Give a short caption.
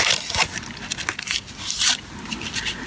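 Cardstock lined with tissue paper being folded by hand along its score lines.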